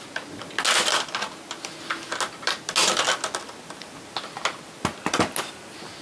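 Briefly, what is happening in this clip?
Plastic retaining clips of an Acer Aspire 5552G laptop's screen bezel popping loose as the bezel is pried off by hand: about half a dozen sharp snaps with smaller clicks between. The popping means the clips are releasing, not breaking. A loose broken piece of the bezel also falls off.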